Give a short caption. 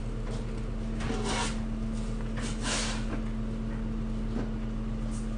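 Hydraulic garbage compactor press running with a steady hum while it squeezes bagged household waste, with several sharp cracks and pops as bags and plastic give way.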